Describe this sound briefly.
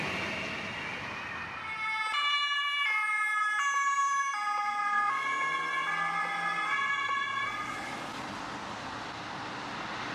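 German police cars on emergency runs.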